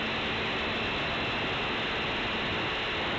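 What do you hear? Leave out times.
Radio-controlled model airplane's motor and propeller heard from on board in flight, a loud steady rush of wind and motor noise.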